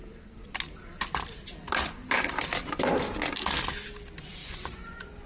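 Cutting pliers snipping and working the bare copper loop wire between switch terminals on a switchboard: a run of sharp metallic clicks and snaps. The loop is being cut so that a few switches can take a separate inverter supply.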